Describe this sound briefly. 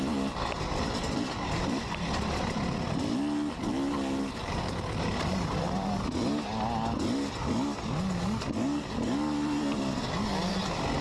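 Yamaha YZ250 two-stroke dirt bike engine, heard from the handlebars, revving up and dropping back again and again as it is ridden hard along a trail, over a constant hiss.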